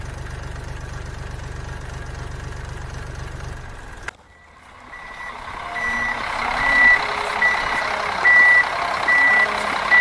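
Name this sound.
engine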